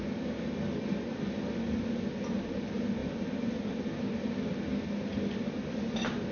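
A steady low mechanical hum, like a kitchen fan or appliance running, with a fork and knife clicking once against a plate near the end.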